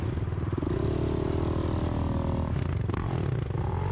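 Dirt bike engines running close by, the revs rising and falling several times, with a single sharp click partway through.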